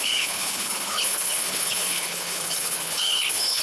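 Common terns calling faintly with short, harsh, repeated calls, a few at first and then more and louder near the end.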